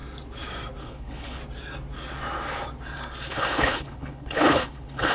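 A person slurping udon noodles from a bowl of gopchang jeongol. There are a few soft slurps, then three louder ones in the last two seconds.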